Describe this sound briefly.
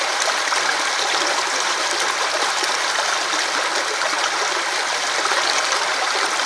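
Aquarium filter return water splashing steadily into the tank, a constant trickling rush.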